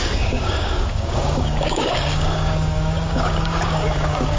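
Water splashing as a hooked mullet thrashes at the surface, over a steady low wind rumble on the microphone. A steady low hum sets in about one and a half seconds in.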